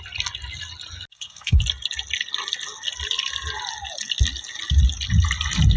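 Fish pieces frying in hot oil in a wok, a steady crackling sizzle. Low thumps come about two seconds in and again near the end, and the sound cuts off suddenly just before the end.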